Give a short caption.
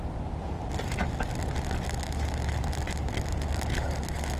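Newly lit wood fire of birch bark and small twigs crackling.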